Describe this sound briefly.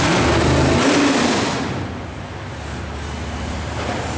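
A vehicle engine running steadily.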